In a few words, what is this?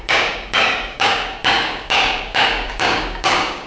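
mallet and chisel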